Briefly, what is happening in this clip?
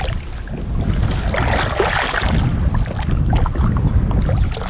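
Wind rumbling on the microphone while choppy water slaps against a plastic kayak's hull, with irregular small splashes and knocks.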